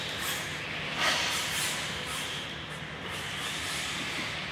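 RC car driving on a clay track: a steady hiss of tyres and motor, with a louder rush about a second in as it accelerates or lands.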